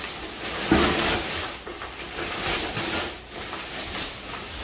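Plastic branches of an artificial Christmas tree rustling against a cardboard box as they are pressed down into it, in irregular brushes, the loudest about a second in.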